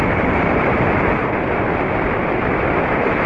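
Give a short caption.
Wind noise from the airflow of a hang glider in flight rushing over the microphone of a camera mounted on the glider.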